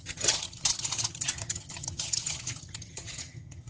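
Clear plastic packaging crinkling and rustling as packets of metal cutting dies are handled and sorted through, a dense run of irregular crackles.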